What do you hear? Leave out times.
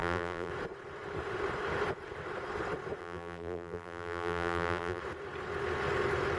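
Engines of a line of armoured military patrol vehicles idling: a steady, continuous hum that swells and dips a little.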